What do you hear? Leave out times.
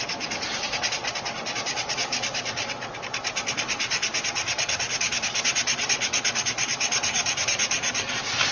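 Felt-tip marker scribbling on coloring-book paper in quick back-and-forth rubbing strokes, pausing briefly now and then.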